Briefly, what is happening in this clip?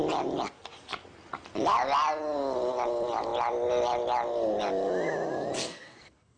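Tortoiseshell cat yowling in long drawn-out cries that waver and fall in pitch.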